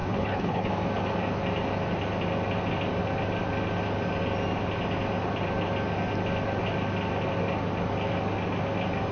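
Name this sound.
exhaust fan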